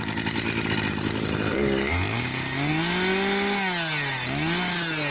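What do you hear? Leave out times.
Stihl FS 240 two-stroke brush cutter engine idling.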